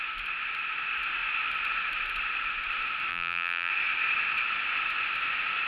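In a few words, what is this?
skiing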